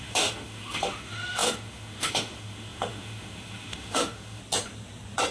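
Perforated metal skimmer clinking and scraping against an aluminium pot while scooping fried almonds out of hot oil: about a dozen sharp metallic taps at an uneven pace, some ringing briefly. A steady low hum runs underneath.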